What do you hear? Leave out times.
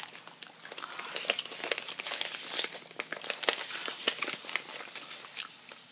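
Close-miked handling of a paper mailer envelope.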